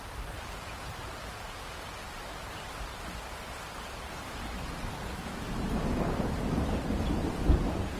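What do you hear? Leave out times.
Steady rain falling.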